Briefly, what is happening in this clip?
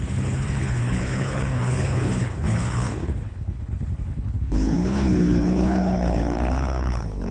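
Sport quad engines revving hard under throttle, the pitch climbing and dropping again and again through gear changes, with abrupt jumps in the sound at several edits between clips.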